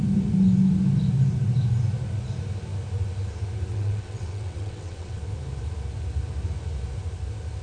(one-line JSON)
{"title": "Waaw Centre for Art and Design, Saint Louis, Senegal - Contact Mics on Wire Fence", "date": "2013-04-17 14:00:00", "description": "Stereo contact mics attached to wire fence on rooftop of Waaw Centre for Art and Design. Contact mics by Jez Riley French, recorded on Zoom H4 recorder.", "latitude": "16.03", "longitude": "-16.50", "altitude": "6", "timezone": "Africa/Dakar"}